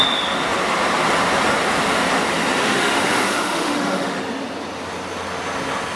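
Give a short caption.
Station rail noise from an electric-locomotive-hauled passenger train and a track maintenance machine moving at the platform.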